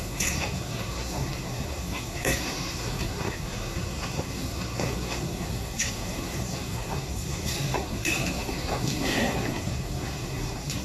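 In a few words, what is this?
fork on plate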